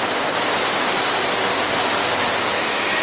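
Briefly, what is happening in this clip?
Steady dense whirring din of textile spinning and winding machines running.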